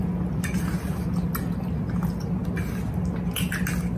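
Close-miked eating: soft chewing and mouth sounds with a few light clicks, over a steady low hum.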